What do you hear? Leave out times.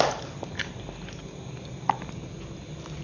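Close-miked chewing and biting of a crispy fried-chicken and cheese burger: irregular crunchy bites and wet mouth sounds. A steady low hum runs underneath.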